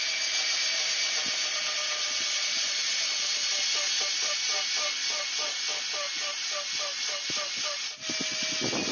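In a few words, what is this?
angle grinder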